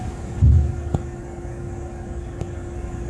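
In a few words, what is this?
background noise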